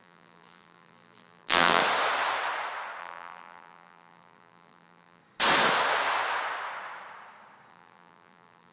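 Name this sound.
pistol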